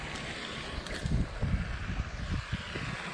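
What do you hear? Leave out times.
Steady splashing hiss of a pond fountain's spray falling back on the water.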